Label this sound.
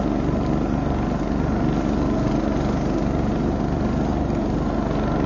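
snowmobile engine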